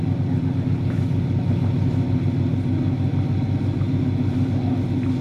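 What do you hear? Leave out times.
Twin Detroit Diesel engines of a Pacemaker 46 motor yacht running steadily at low speed, a deep, even engine rumble.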